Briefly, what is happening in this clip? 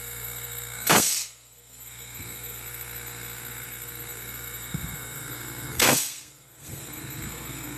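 LG inverter air conditioner running on the bench with its compressor and outdoor fan going: a steady electrical hum and high whine.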